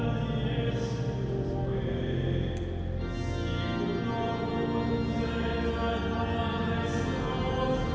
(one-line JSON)
{"date": "2010-09-09 17:29:00", "description": "Fragment of a mass in de Cathédrale de Notre Dame (2). Binaural recording.", "latitude": "48.85", "longitude": "2.35", "altitude": "46", "timezone": "Europe/Paris"}